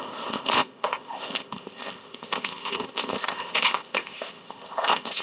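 A cardboard product box and its packaging being opened and handled: irregular clicks, taps and crinkling, the sharpest snap about three-quarters of a second in.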